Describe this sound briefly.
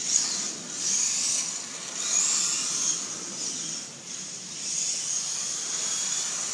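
Traxxas 1/16 Slash VXL RC truck's tyres hissing through standing water on wet pavement, in repeated swells as it drives back and forth past the camera, with its brushless motor's whine rising and falling now and then.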